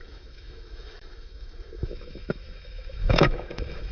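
Underwater sound from a free diver's camera: a steady low rumble of moving water, with a few short clicks near the middle and a louder burst of noise about three and a quarter seconds in.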